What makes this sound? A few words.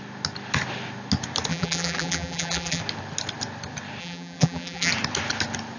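computer keyboard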